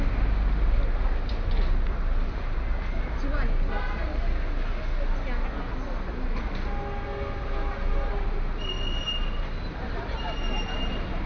Lishui Road, Shanghai - walking in the Street
walking in the Street, Shopping street sounds, The crowd, Bicycle brake sound, Traffic Sound, Binaural recording, Zoom H6+ Soundman OKM II
Shanghai, China, 25 November